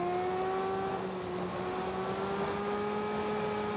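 Car engine heard from inside the cabin, pulling steadily as the car drives along a mountain road, its pitch climbing slowly as it gathers speed.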